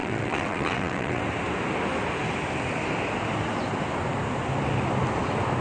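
Street traffic: a steady noise of vehicles driving past, with a low engine hum growing louder in the last second or two as a vehicle passes close.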